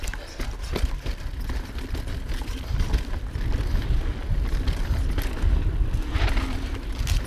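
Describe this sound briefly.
Mountain bike riding fast down dirt singletrack: the tyres run over dirt and roots while the bike rattles and knocks with many sharp clacks. Heavy wind rumble on the microphone runs underneath.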